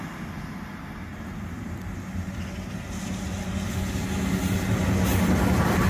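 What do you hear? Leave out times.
GWR Hitachi Intercity Express Train running on its underfloor diesel engines as it pulls in and stands at the platform.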